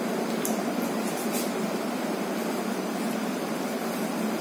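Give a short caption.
Steady, even room noise with no words, with faint scattered clicks throughout.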